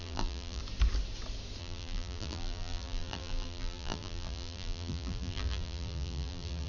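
Scattered single clicks of a computer keyboard and mouse, several seconds apart, over a steady low background hum.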